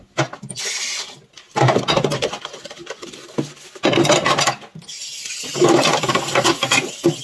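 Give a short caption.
Dishes being washed by hand in a sink: irregular clatter and knocking of pots, plastic bowls and utensils against each other and the basin, with stretches of scrubbing.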